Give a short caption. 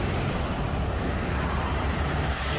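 Road traffic on a multi-lane highway: a continuous rumble of cars and tyres.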